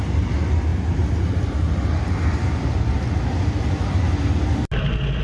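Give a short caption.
Dirt modified race car engine running loud and steady, with most of the sound in the low rumble.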